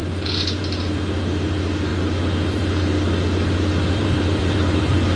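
Steady low hum and rumble of background noise, slowly growing louder, with a brief faint hiss about half a second in.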